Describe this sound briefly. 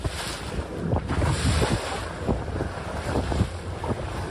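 Wind buffeting the microphone over water rushing and splashing against the hull of a small open boat under way in choppy sea.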